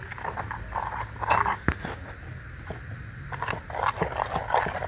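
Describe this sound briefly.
Besan (gram-flour) batter being mixed by hand with water.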